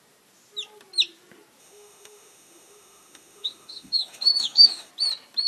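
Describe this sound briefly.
Newly hatched chicks peeping in short, high calls. A few single peeps come first.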